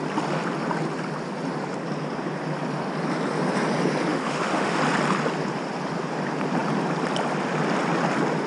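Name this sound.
sea waves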